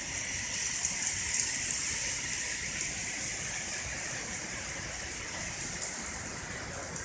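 A steady, even hiss of water, with faint scattered ticks like drops.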